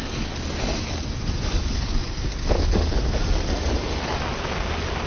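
Wind buffeting the microphone and the steady rush of a sled sliding fast over snow: a continuous rumbling hiss.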